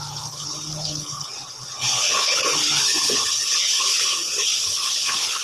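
Tomato-and-onion masala sizzling loudly in an aluminium handi as it fries, starting about two seconds in, with small clicks of a steel ladle stirring it.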